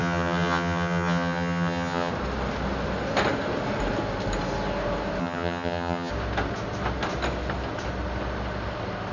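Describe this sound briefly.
Diesel engines of heavy logging machines, a log loader and rubber-tyred skidders, running under load as they travel and swing logs.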